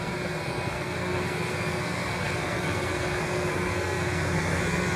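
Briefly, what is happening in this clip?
Loram rail grinder train rolling slowly past, its diesel engines running with a steady low hum.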